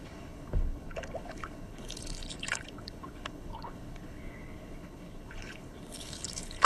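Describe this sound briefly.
Canoe paddle strokes on calm water.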